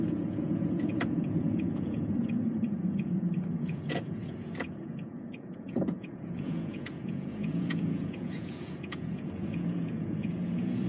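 A car's engine and road noise heard from inside the cabin while driving at low speed, a steady low hum whose pitch drifts with speed. Scattered light clicks and ticks run through it, with one sharper knock a little after halfway.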